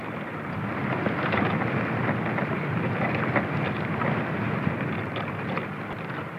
Urbanização Vila de Alva, Cantanhede, Portugal - The trunk of an Olive tree on a windy day
Contact mic placed on the trunk of an Olive tree during a windy day.